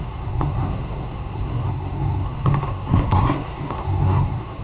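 A few scattered clicks from a computer keyboard and mouse over a steady hum, with a small cluster of clicks a little after the middle.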